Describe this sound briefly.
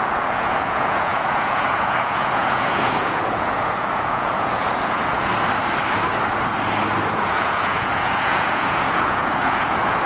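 Motorway traffic: steady tyre and engine noise of lorries and cars passing.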